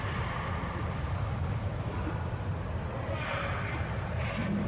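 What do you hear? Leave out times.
Steady low rumble of a large, echoing indoor sports hall, with faint distant voices through it.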